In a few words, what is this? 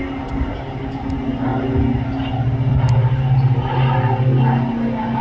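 engine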